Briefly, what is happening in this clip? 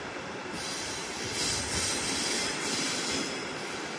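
A departing passenger train of double-deck coaches rolling past along the platform, wheels running over the rails with repeated short high squeals.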